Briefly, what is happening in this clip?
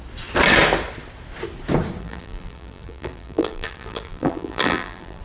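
Automatic record changer of a small portable record player cycling after being switched on.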